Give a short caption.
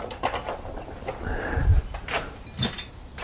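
Light bulbs being screwed into lamp sockets with faint rubbing and handling noise.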